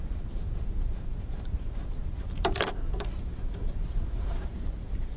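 Steady low background rumble, with faint rubbing of a cloth towel over a phone's glass screen assembly and a brief, sharper rub or squeak about two and a half seconds in.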